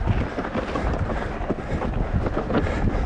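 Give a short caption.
Wind buffeting the microphone over the clatter of a Specialized Turbo Levo electric mountain bike riding a trail, with many small knocks and rattles from the bike running over the ground.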